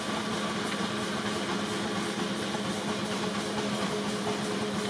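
Advance steam traction engine running steadily under load on a dynamometer, with a constant hum over the even noise of the engine.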